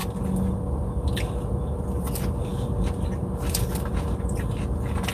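A person chewing salad close to the microphone, with scattered short, crisp clicks from biting and chewing, over a low steady hum inside a car.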